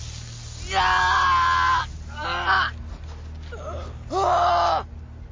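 A boy screaming and crying out in pain as his hand is branded: a string of about five cries, the longest held for about a second, over a steady low hum.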